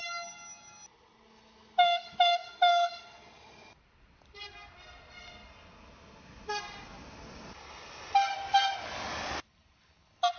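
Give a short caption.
Italian passenger trains sounding their horns as they come into stations: a string of short toots and longer blasts, some stepping between two notes. Between the horn calls the wheels of the passing trains rumble on the rails.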